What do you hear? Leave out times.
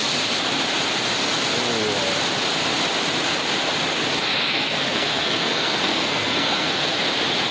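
Steady rushing noise from a large wok of duck curry cooking over a gas burner.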